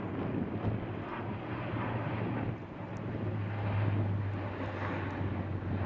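Airbus A400M's four TP400 turboprop engines and eight-bladed propellers droning as it flies overhead: a steady low hum over a broad rush, swelling louder about three and a half seconds in.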